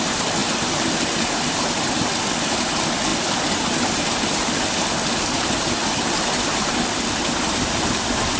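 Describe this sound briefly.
Small woodland brook spilling over a short drop: a steady, even rushing of water.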